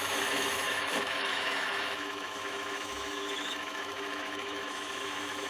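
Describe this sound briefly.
Mini lathe running, its motor and gearing whining steadily while a carbide tool turns a tool-steel part.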